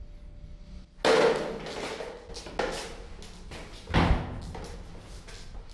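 A sudden loud crash about half a second in, followed by a run of smaller knocks and a second heavy thud about three seconds later.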